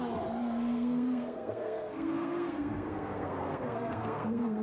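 Race car engine running hard at speed, its note stepping up and down in pitch as it drives through bends.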